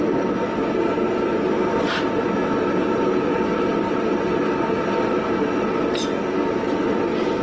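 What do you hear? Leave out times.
Forge running with a steady, low rushing noise while the steel heats, with a few faint metallic clinks.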